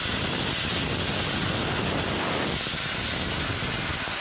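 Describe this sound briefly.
2 kW fiber laser cutting machine cutting 5 mm stainless steel plate: a loud, steady hiss of the assist-gas jet at the cutting head.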